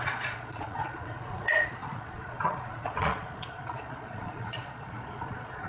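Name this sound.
spoon in pot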